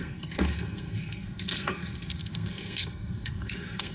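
A handful of sharp clicks and taps, spread over a few seconds, from a rubber regulator hose and a steel tape measure being handled.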